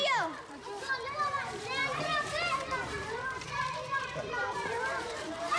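A crowd of children chattering and calling out, many high voices overlapping. A burst of loud shouts comes at the very start, then a steady babble.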